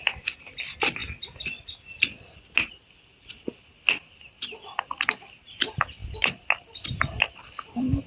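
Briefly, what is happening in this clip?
A stone pestle knocking and grinding soaked, peeled almonds into a paste in a small stone mortar: scattered sharp clicks and knocks.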